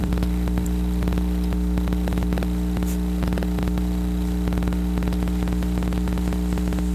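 Steady low electrical hum made of several constant tones, over a faint hiss with light scattered crackle.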